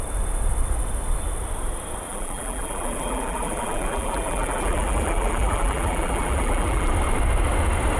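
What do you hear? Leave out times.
Boeing 777F's GE90 turbofan engines during the landing roll-out: a steady jet rumble and hiss, with an engine whine that falls slowly in pitch as the freighter slows on the runway.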